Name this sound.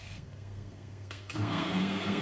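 mixer grinder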